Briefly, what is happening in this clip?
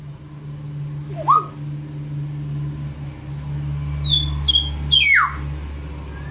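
Common hill myna giving a scattered series of whistles and calls.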